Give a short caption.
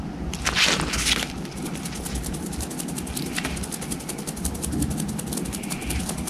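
Pet hedgehogs eating mealworms from a dish: a rapid run of faint crunching clicks as they chew.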